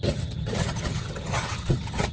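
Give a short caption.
Paper rustling and crinkling as a brown kraft paper envelope and a sheet of paper are handled.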